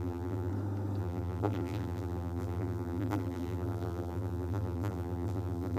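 Wooden spoon stirring meat in a steel pot of broth, with wet squelching and a few light knocks against the pot, over a steady low hum.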